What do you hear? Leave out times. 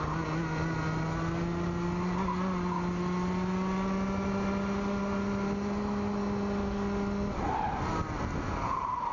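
Racing kart engine heard from on board, running hard with its pitch climbing slowly along each straight.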